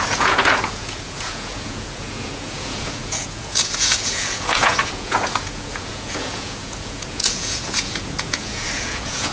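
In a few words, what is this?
paper pages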